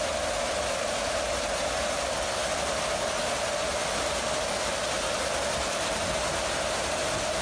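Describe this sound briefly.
Loud, steady rush of wind and engine noise inside a transport aircraft's open cargo hold in flight, with a constant droning note under the roar.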